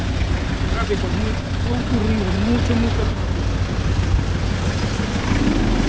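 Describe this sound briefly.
Box truck engine running close by with a steady low rumble, the truck moving slowly through street traffic, with people's voices around it.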